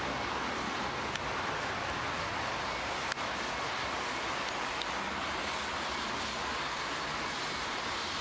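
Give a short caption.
Steady, loud rushing noise with no distinct events, the constant roar of an outdoor street scene.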